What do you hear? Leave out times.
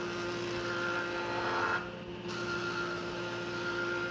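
A table saw running and ripping a thick timber beam.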